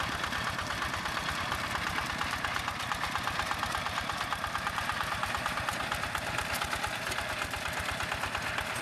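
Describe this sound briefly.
Single-cylinder Yanmar diesel engine of a Quick G1000 two-wheel hand tractor running steadily with an even, rapid chug while the tractor works through a flooded rice paddy on its steel cage wheels.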